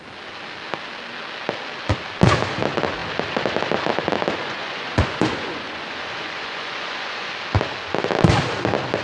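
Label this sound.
fireworks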